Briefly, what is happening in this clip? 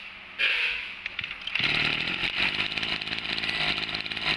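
Small two-stroke Tanaka brush-cutter engine (about 25 cc) running at a steady high speed.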